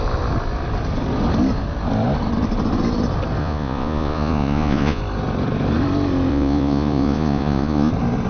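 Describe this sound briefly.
Dirt bike engine running under the rider, its pitch rising and falling again and again as the throttle is opened and closed and the gears change, over a steady low rumble of wind on the microphone.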